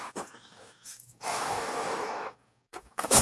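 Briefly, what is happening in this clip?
A latex heart balloon being blown up by mouth.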